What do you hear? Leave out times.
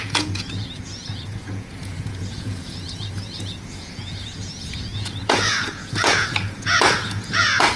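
Hatchet blows on the boards of a wooden pallet as it is hacked and pried apart for firewood.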